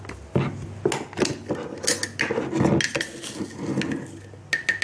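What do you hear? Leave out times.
Metal spoons clinking and tapping against a ceramic mug and a glass jar as sugar is spooned in: scattered light clinks.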